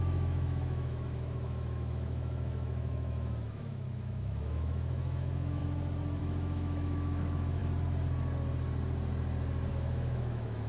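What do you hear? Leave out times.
An engine running steadily at a low pitch.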